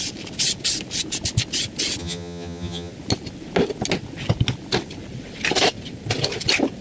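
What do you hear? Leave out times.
Hands working a Hapstone R2 guided knife sharpener.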